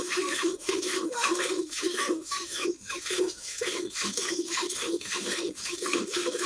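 Cow being milked by hand into a steel bucket: streams of milk squirting into the pail in a steady rhythm of short squirts.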